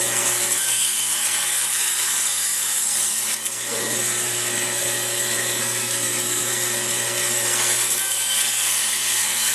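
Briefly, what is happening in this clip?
Band saw running steadily while it makes a series of crosscuts in wood.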